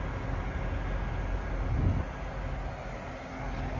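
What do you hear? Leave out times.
Diesel engines of parked semi trucks idling, a steady low rumble with a hum.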